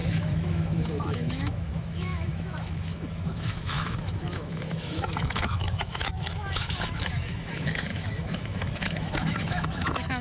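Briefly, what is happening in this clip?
A GoPro action camera being handled by hand.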